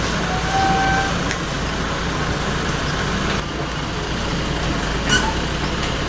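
Suzuki SUV reversing slowly toward the trailer, its engine running steadily. There is a short faint tone about a second in and a brief sharp click near the end.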